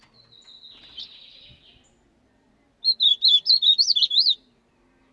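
Songbird singing: a soft high trill in the first two seconds, then a loud phrase of quick up-and-down warbled notes about three seconds in, lasting about a second and a half.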